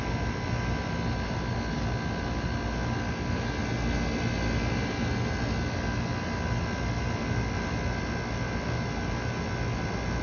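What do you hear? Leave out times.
Old Carrier R-22 rooftop package air-conditioning unit running with its side panels off: the compressor and condenser fan give a steady rushing hum with a few constant high tones over it. The system is running and cooling, freshly recharged.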